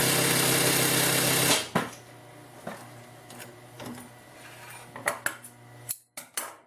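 Singer 196K5 industrial lockstitch sewing machine stitching through denim at its smallest stitch length, a steady fast run that stops abruptly about one and a half seconds in with a clunk. Afterwards the motor hums quietly while the handwheel is turned by hand, with a few light clicks and rustles.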